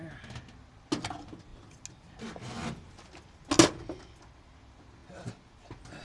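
A few separate knocks and clatters of handling, with a short rustle between them. The loudest knock comes a little before the four-second mark and a smaller one comes near the end.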